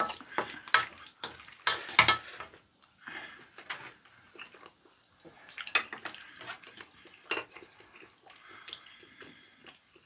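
Table eating sounds: a plastic spatula-spoon scraping and tapping in a non-stick frying pan and chopsticks clicking on dishes, in a quick run of short clicks and scrapes, busiest in the first half. Ramen noodles are slurped and chewed.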